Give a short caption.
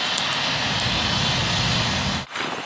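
Outdoor ambience on a baseball field: a steady low rumble with a few sharp knocks.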